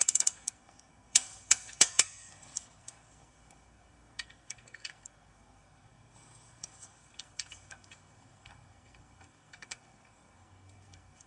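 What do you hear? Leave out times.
Ratchet torque wrench clicking in short runs with sharp metal clinks as the motor-mounting bolts are torqued down, in several bursts with quieter gaps between.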